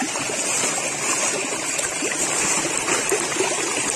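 A small stream trickling steadily over a rocky, leaf-strewn bed, with a few faint clicks.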